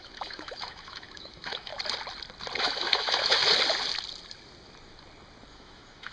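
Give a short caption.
A hooked grilse (a small Atlantic salmon) thrashing and splashing at the surface of shallow river water, in bursts.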